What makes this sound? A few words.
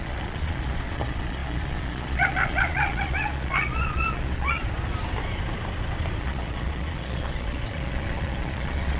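vehicle engines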